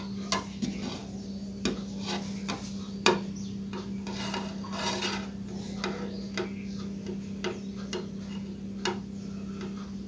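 Small irregular clicks and light rubbing from fingers handling and twisting together the thin wire leads of a resistor and a capacitor, one click near three and a half seconds in louder than the rest, over a steady low hum.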